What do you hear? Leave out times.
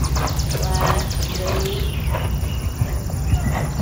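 Horses' hooves thudding on the soft dirt footing of a covered riding arena as several horses are ridden around the ring, with faint distant voices.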